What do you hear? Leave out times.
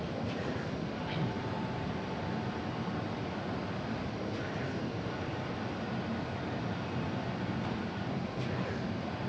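MultiCUT flatbed CNC cutting table running: a steady, loud machine hiss and hum.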